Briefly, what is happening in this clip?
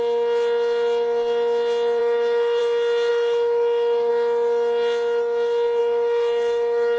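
ACA Cyclone 120 outdoor warning siren sounding a steady alert tone at full speed, a loud held pitch with no rise or fall. The siren is reverse-wired, yet still loud.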